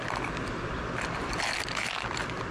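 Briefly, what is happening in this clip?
Clear plastic tackle box being handled and opened: several short bursts of plastic crackling and clicking.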